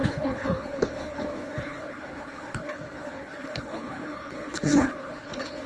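Steady buzzing of a disturbed Asian honeybee (Apis cerana) colony, a continuous hum of many wingbeats. A few short knocks sound over it, the loudest about four and a half seconds in.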